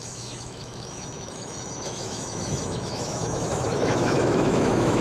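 Swiftlets twittering: a steady stream of short, thin, high chirps. Underneath, a rushing noise swells through the second half, becomes the loudest sound, and cuts off suddenly at the end.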